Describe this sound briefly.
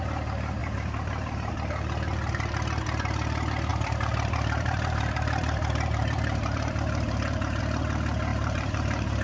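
Marine V8 engine with a two-barrel carburetor idling on a bench test stand.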